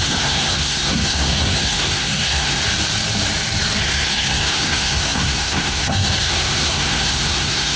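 Minced beef and onions sizzling in oil in a saucepan while a spatula stirs them, scraping and knocking against the pan now and then. The loudest knock comes about two-thirds of the way in, with a few more near the end.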